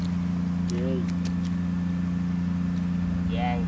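Shrimp-pond aerator motor running with a steady, even hum, with short bits of voice over it.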